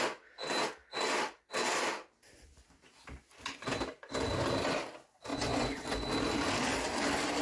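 Motor and plastic track of a 3D-printed radio-controlled snowmobile, running in several short throttle bursts, then running steadily from about halfway through as the model drives across carpet.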